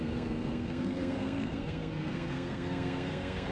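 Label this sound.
dirt bike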